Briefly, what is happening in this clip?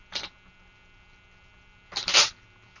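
Steady electrical mains hum, with a few short rustling noises.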